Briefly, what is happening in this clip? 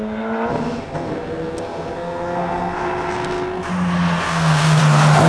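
Rally cars on a tarmac stage at full throttle.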